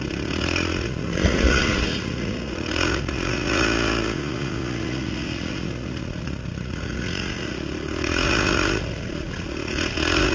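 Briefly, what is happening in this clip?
Honda TRX450R sport quad's single-cylinder four-stroke engine revving up and down as it is ridden along a rough dirt trail, heard through a helmet-mounted microphone, with repeated bursts of rushing noise and rattling.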